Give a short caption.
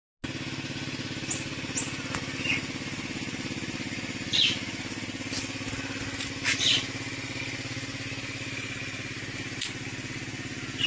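A steady low mechanical hum, like a motor or engine running.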